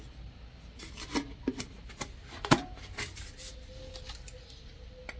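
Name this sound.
utility knife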